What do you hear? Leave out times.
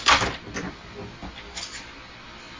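A paper trimmer cutting cardstock.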